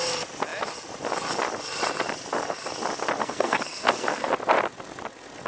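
Sand buggy with a Ford engine revving hard in uneven bursts as it claws its way up a steep sand dune.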